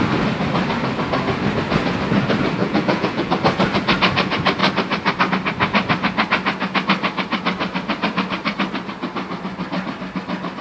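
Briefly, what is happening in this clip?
A GWR Large Prairie 2-6-2 tank steam locomotive and its train running away from the listener, with a fast, even beat that fades steadily.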